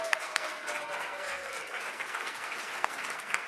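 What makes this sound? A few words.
applause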